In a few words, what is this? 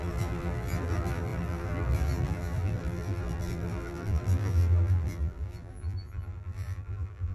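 UTV engine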